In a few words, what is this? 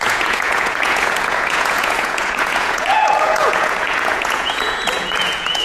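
applause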